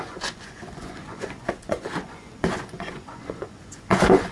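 Scattered small clicks and knocks of hands handling a plastic IP camera and its power plug at the back port, with a louder bump about four seconds in.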